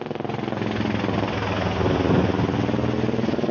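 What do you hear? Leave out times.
Jet aircraft on landing approach passing low overhead.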